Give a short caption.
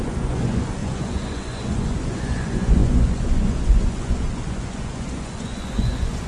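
Steady rain with thunder rolling.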